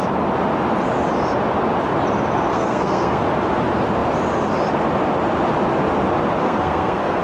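Steady, even rumble of distant vehicle noise with no horn or engine note in it. A small bird chirps briefly every second or so.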